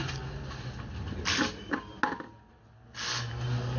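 Mechanics working on a rally car: clicks, knocks and a few short rushing bursts from tools over a steady low hum. The sound drops away briefly a little past the middle, then the hum comes back louder.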